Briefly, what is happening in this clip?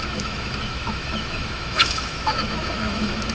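Small water slaps and soft knocks against a bass boat's hull as it rocks at rest, over a faint steady high whine.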